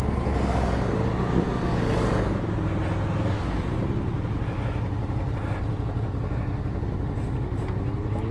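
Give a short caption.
Honda VFR800F's V4 engine running steadily with a low rumble.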